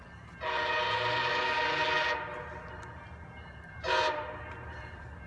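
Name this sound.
train horn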